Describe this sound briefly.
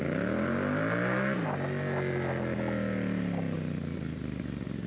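Motorcycle engine and exhaust running hard, its pitch climbing and falling again and again as it accelerates and shifts.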